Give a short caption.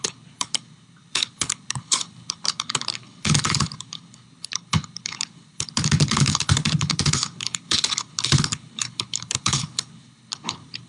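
Typing on a computer keyboard: quick key clicks in irregular bursts with short pauses between them.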